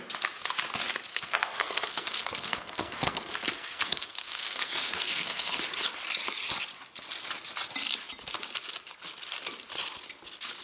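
A chocolate bar's paper sleeve and aluminium foil wrapper crinkling and crumpling as hands unwrap it, a dense run of small crackles that is busiest midway through.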